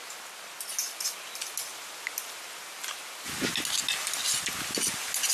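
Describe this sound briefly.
Spoons and forks clicking and scraping lightly on plates as people eat, a few scattered clinks at a time.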